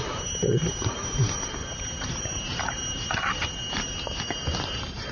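Forest insects droning steadily with several high, unbroken tones, and a few small scattered knocks.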